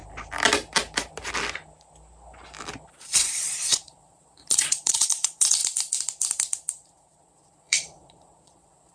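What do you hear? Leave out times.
A liquid-filled balloon squeezed by hand, its white filling squirting and spluttering out of the neck into a steel bowl of slime in several crackly bursts, each a rapid run of pops.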